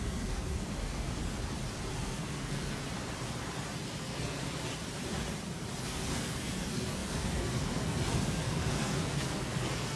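Steady rushing noise of sea surf, swelling and easing slowly, fading out at the end.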